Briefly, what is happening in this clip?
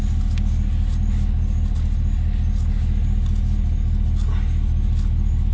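GMC 2500HD pickup's engine idling steadily with a low, even hum. A faint high chirp repeats in the background.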